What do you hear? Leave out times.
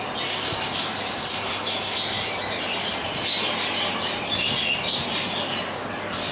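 Pigeon squab being fed by its parent in the nest.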